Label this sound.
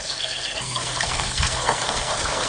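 running water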